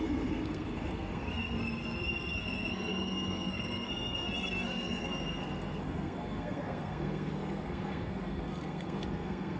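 Kawasaki Heavy Industries C151 metro train braking into a station and coming to a stop. A steady rumble carries a high-pitched whine that fades out about five and a half seconds in, leaving a low steady hum from the standing train.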